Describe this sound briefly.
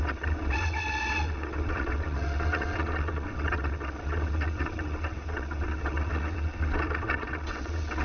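Cab noise on the footplate of Peckett saddle-tank steam locomotive Ashington No.5 as it works along: a steady low rumble with constant rattling.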